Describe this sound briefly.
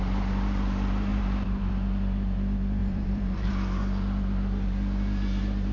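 Sport motorcycle engine idling at a standstill.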